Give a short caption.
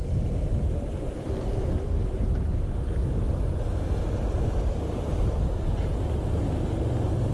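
Wind buffeting the microphone, a steady low rumble.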